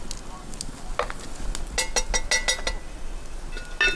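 Metal utensil clinking against a Dutch oven while ground beef with taco seasoning is stirred. A few single ringing clinks, with a quick run of about six clinks just past the middle.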